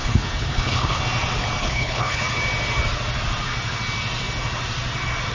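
A machine running steadily: a constant low hum with a faint high whine above it.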